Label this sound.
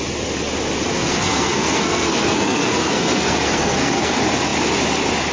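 sea waves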